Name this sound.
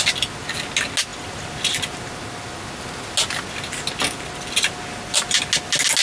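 hand tools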